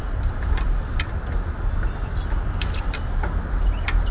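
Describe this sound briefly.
Scattered small clicks and light rattles of wires and wire terminals being handled in an air conditioner's outdoor control panel, over a steady low rumble.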